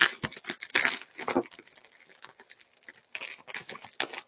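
Plastic bubble wrap being handled, crinkling and crackling in irregular bursts, with a short lull in the middle.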